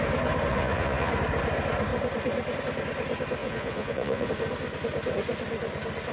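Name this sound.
motor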